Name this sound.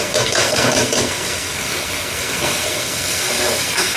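frying rice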